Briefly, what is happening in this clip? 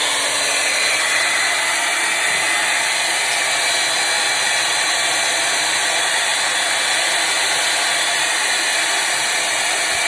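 Revlon handheld hair dryer running steadily on its cool setting: a constant rush of blown air with a faint hum, its tone shifting a little now and then as it is moved about.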